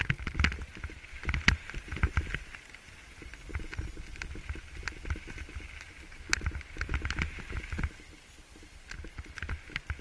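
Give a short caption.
Mountain bike rolling fast down a gravel singletrack: tyres crunching over the dirt and stones, with frequent irregular knocks and rattles from the bike over bumps, over a low wind rumble on the helmet-mounted microphone.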